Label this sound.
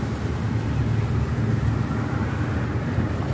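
engine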